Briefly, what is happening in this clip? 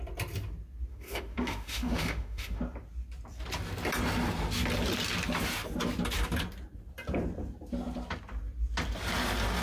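An old lift's wooden doors and folding metal lattice gate being worked by hand: scattered clicks and knocks.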